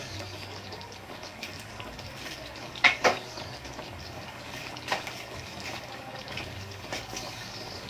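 Cornstarch-thickened sweet and sour sauce with fried fish simmering in a wok, a faint steady bubbling and sizzling. A few sharper pops stand out: two close together about three seconds in and one about five seconds in.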